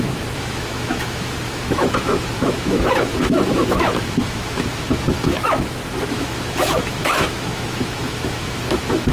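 Cat claws scraping and pawing at the woven fabric mat of a mini trampoline, in irregular short scratchy strokes, with a single thump near the end.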